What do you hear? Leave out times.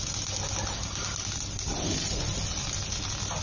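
Chopped onions and carrots sizzling in oil in a frying pan.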